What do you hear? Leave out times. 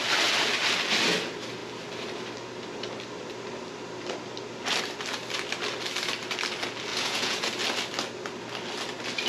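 Masking paper and masking tape being peeled off a truck cab and crumpled: irregular crinkling, rustling and tearing of paper.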